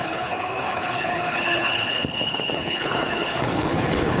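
A train's wheels squealing in several steady high tones, strongest in the middle, with the sharp cracks of fireworks shells bursting over it.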